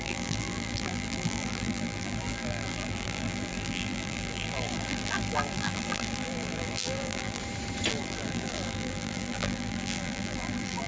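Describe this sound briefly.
Steady low cabin rumble inside a parked Boeing 767, with a faint steady tone through most of it. There is a low murmur of voices and scattered light clicks and knocks from the cabin.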